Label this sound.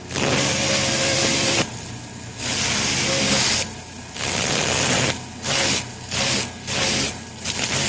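dental drill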